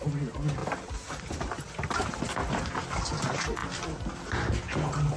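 Several people's hurried footsteps and scuffs, with scattered knocks and rustling as they move quickly into the house.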